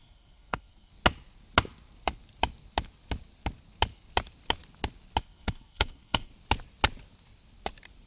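Kindling being split at a campfire: a steady series of about twenty sharp wooden knocks, roughly three a second, as a blade is driven down through a stick of firewood. The strikes stop about a second before the end.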